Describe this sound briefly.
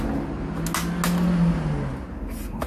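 Plastic snap clips of an Asus X501A laptop's case clicking and popping as the shell is pried apart with a thin flat tool: about eight sharp clicks at uneven intervals.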